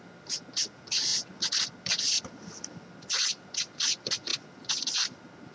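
Felt-tip marker writing on a sheet of paper: a run of short, irregular scratchy strokes as letters and symbols are written.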